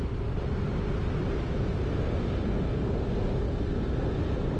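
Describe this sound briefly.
Wind rushing over an action camera's microphone on a moving motor scooter, with the scooter's engine and road noise underneath.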